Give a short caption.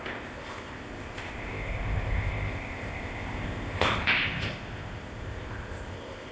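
A pool shot.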